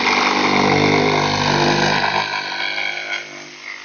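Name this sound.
reciprocating saw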